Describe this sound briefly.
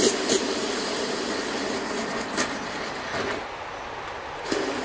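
Water from a garden hose nozzle running into a plastic 2-litre pump sprayer bottle as it fills.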